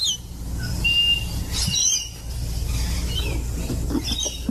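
Wild parrots (rainbow lorikeets and galahs) giving short, scattered chirps and calls, over a steady low rumble.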